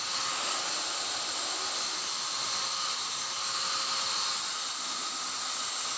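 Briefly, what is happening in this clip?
Handheld electric blower running steadily, blowing dust out of a desktop computer case: a loud, even rush of air with a high motor whine.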